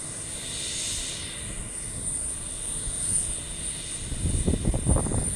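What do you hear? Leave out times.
Embraer KC-390's twin turbofan jet engines running: a steady high whine over a low rumble.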